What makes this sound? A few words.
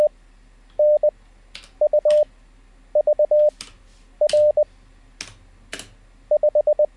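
Morse code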